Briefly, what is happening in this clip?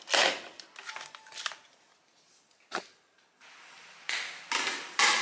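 Hard plastic knocking and clacking: a string of sharp knocks, a few at a time.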